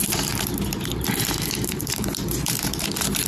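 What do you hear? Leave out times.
Foil wrapper of a 2001 Upper Deck golf card pack crinkling as hands squeeze and handle it, with many irregular sharp crackles.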